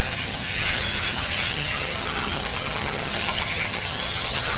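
Electric 1/10-scale RC touring cars racing on an asphalt track: a faint high-pitched motor and gear whine that rises and falls as the cars accelerate and brake, over a steady low rumble.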